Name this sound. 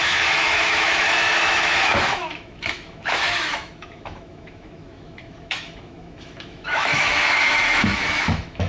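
power drill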